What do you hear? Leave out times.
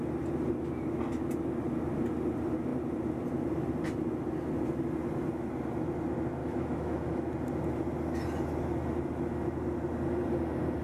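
Steady cabin drone of a Boeing 737 in flight: engine hum and rushing airflow, heard from inside the passenger cabin.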